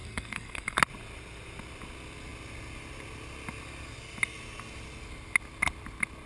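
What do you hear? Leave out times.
Motorcycle riding at speed, heard from a camera mounted on the bike: a steady rumble of engine and road under wind noise on the microphone.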